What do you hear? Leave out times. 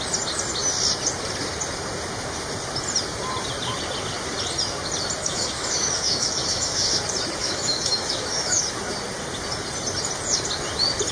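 Several kinds of wild birds singing and calling at once: a dense run of short high chirps and whistles over a steady outdoor hiss.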